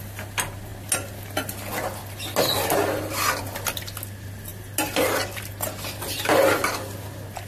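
Spoon stirring chicken and potatoes in a watery curry in a metal pot, with scattered clinks and scrapes against the pot.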